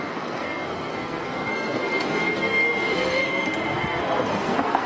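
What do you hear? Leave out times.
Hiroshima Electric Railway streetcars rolling past close by: running noise on the rails with a long high steady wheel squeal.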